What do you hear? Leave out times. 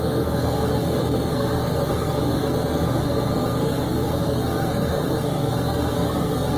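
Flatbed tow truck's engine idling steadily, with no distinct knocks or changes.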